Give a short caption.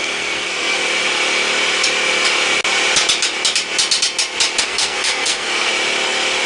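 Hammer tapping dross off freshly plasma-cut steel parts.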